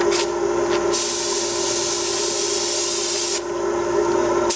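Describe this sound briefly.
Air-fed gravity-cup paint spray gun hissing in bursts.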